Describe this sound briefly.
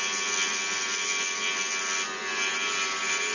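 Pégas 21-inch precision scroll saw running at a steady pitch, its blade cutting through a double layer of 3/8-inch wood for an inlay.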